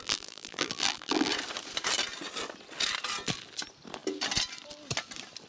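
Shovel blade scraping and digging into crushed stone, with stones clinking and clattering as they are tossed into buckets. It comes as a string of irregular crunches and sharp clinks.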